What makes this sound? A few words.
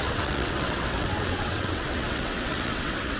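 roller coaster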